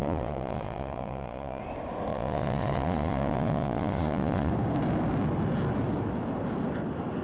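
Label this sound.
jet aircraft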